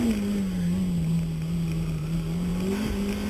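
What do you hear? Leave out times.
Honda CRX's VTEC four-cylinder engine under hard driving.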